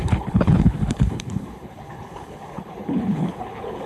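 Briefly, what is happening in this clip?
Scuba divers' exhaled bubbles from their regulators heard underwater.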